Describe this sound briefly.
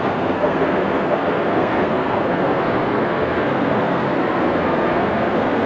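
Steady rushing of water: a waterfall spilling down a rock face into a fast mountain river, an even noise with no breaks.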